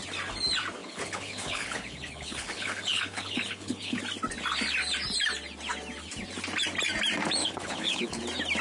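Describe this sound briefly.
Many young white cockerels clucking and squawking in short, overlapping calls, crowded together in a bamboo carrying basket, with some wing flapping.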